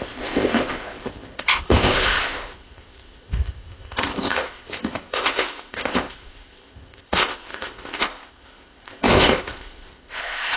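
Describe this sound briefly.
A string of irregular thunks, knocks and clatter from things being handled and moved about, ending with a videotape being pushed into a VCR.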